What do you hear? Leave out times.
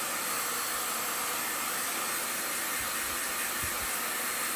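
Hair dryer blowing steadily while a freshly bathed puppy's coat is dried.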